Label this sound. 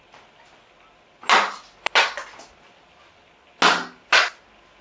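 knock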